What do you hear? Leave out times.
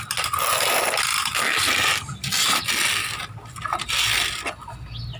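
Plastic wheels of a toy front loader rolling and rattling over rough concrete as it is pushed by hand, in uneven spurts.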